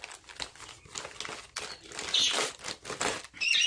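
Plastic poly mailer crinkling and rustling in irregular bursts as it is opened all the way and its contents pulled out, loudest a little past halfway and again near the end.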